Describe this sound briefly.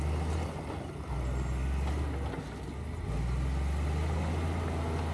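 Diesel engine of heavy earthmoving machinery running with a steady low drone, which dips and picks up again a few times.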